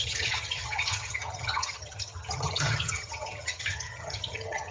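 Tap water running into a stainless steel sink while raw rohu fish pieces are rinsed and rubbed by hand in a steel colander, with splashing and small clicks throughout. A single louder knock comes a little under three seconds in.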